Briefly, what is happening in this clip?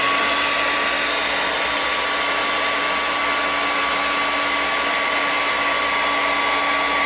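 A hair dryer running steadily with a high whine, blowing wet acrylic paint outward into a bloom.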